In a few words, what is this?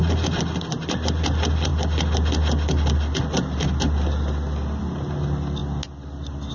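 potentiometer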